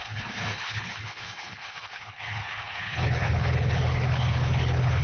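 Water poured from a plastic bucket splashing into a large aluminium pot of raw chicken pieces, then hands sloshing the chicken in the water. About three seconds in, a steady low engine drone starts and becomes the loudest sound.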